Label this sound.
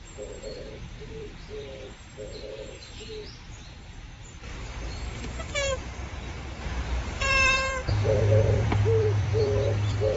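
cat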